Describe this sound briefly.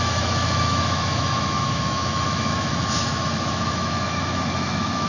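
Class 67 diesel locomotive hauling an InterCity 225 Mark 4 set away on a Class 91 drag.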